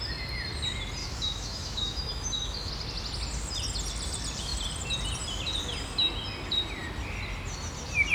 Soundscapes > Nature
2025c0519 12h58 Albi Table vers aire de jeu lEchapee Verte
Subject : Date : 2025 05/May 19 around 13h Location : Albi 81000 Tarn Occitanie France Weather : Hardware : Zoom H2n on a "gooseneck/clamp" combo for action cams. Processing : Trim and normalised.
81000, albi